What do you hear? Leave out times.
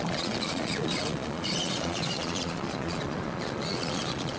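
Radio-controlled monster truck driving: its motor whines, rising and falling in pitch as it revs.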